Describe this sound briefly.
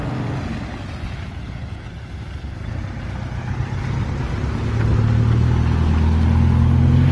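Mitsubishi L200 Triton pickup's engine running under throttle as the truck pulls through deep mud.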